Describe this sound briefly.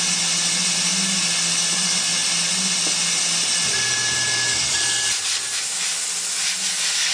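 Compressed-air mist coolant nozzle hissing at the cutter while the CNC mill spindle hums, taper-reaming cross-pin holes through an AR-15 gas block and barrel.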